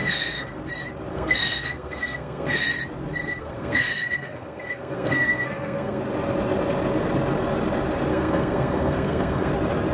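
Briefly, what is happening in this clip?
A lathe turns a spoked motorcycle wheel with a steady running hum while a cutting tool bores out the hub's brake drum.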